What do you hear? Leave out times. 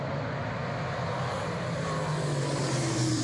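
A pack of dirt modified race cars running at racing speed through the turn, their V8 engines loud and steady.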